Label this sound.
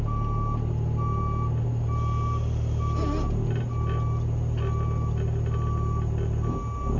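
backup alarm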